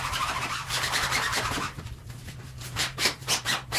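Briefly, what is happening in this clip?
A cloth rubbing over freshly pasted waterproof flex wallpaper to press it flat onto the wall.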